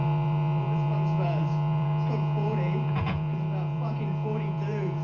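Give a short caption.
Loud, steady electrical buzz from the band's amplification, a mains hum with many overtones that holds at one pitch without fading.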